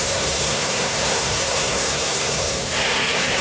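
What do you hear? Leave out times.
Handheld shower head spraying water over houseplants in a bathtub: a steady hiss of spray on leaves and tub that rises and falls as the head is moved about.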